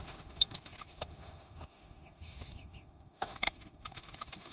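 Small sharp clicks and knocks with a low rustle of handling as a metal oil catch can is held and its hose fittings are worked by hand: a quick pair of clicks about half a second in, another just after a second, and another pair around three and a half seconds.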